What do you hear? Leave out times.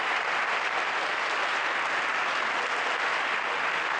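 A large audience applauding, a dense and steady clapping.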